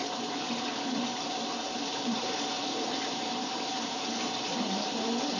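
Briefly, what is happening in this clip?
Water running steadily from a tap as hair dye is rinsed out of hair: an even rush of water with a constant tone running under it, unbroken throughout.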